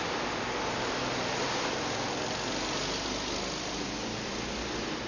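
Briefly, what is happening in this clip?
Go-kart engines running as karts lap the track, the sound swelling and easing again several times as they pass and move away, heard inside a large hall.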